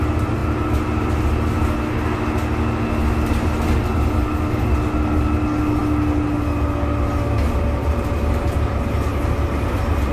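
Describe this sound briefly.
Alexander ALX400 Dennis Trident double-decker bus cruising, heard from the lower deck: its Cummins ISCe diesel engine drones steadily and the rear axle whines at a steady pitch.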